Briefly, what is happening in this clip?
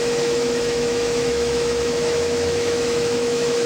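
Pagani 2550 plastic granulator and its centrifugal blower running steadily, conveying ground polyethylene to a cyclone and bag: a loud, even mechanical whir with a strong constant hum-tone.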